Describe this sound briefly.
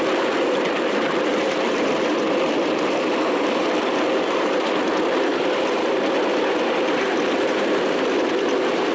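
Ride-on miniature park railway train running steadily along the track. The small cars' wheels make a continuous running noise on the rails, heard close to the wheels.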